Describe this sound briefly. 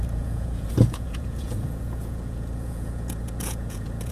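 Mercedes-Benz car driving, heard from inside the cabin.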